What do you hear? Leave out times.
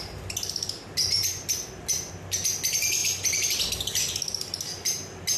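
Lovebirds chattering in an aviary.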